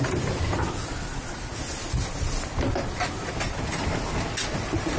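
Scattered sharp knocks and clicks over a low rumble aboard a sailing yacht under way: one near the start, a quick pair about three seconds in and another a little later.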